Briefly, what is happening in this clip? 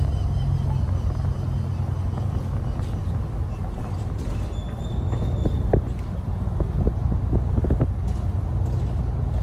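A vehicle driving slowly, its engine and road rumble heard from inside the cabin.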